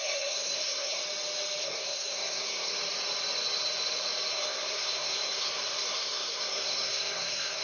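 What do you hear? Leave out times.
Electric bandsaw running and cutting through a thick wooden block along a curve: a steady machine whine with the hiss of the blade in the wood.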